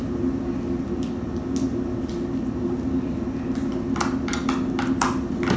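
Homemade slime being pressed and kneaded by hand on a wooden tabletop: scattered faint sticky clicks, then a quick run of wet squishes and clicks in the last two seconds, over a steady low hum.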